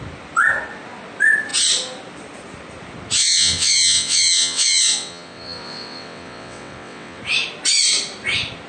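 African grey parrot calling: two short rising whistles, then a run of four loud, harsh squawks about two a second, and a few more squawks near the end.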